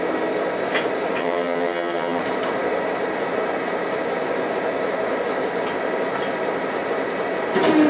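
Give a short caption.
A hydraulic exoskeleton running with a steady mechanical hum.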